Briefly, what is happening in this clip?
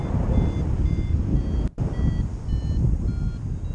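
A paragliding variometer beeping: rapid short, high beeps whose pitch steps up and down, the sign of the glider climbing in lift.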